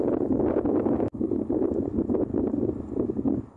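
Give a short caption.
Wind buffeting the microphone in irregular gusts.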